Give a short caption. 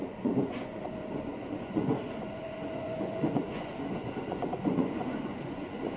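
JR East 701 series electric train running at speed, heard from inside the car: a continuous rumble of wheels on rails, with scattered clicks over the rail joints.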